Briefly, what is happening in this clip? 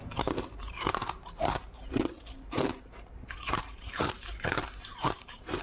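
Chunks of white shaved, frosty ice being bitten and chewed: a fast, irregular run of crisp crunches.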